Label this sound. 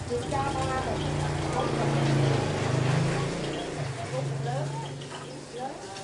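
frying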